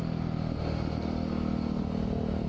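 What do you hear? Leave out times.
2010 Yamaha WR250R's single-cylinder four-stroke engine running under way, heard from the rider's helmet.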